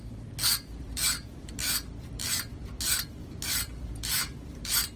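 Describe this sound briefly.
Ratchet wrench with a stud-installer socket driving a new exhaust manifold stud into the engine block.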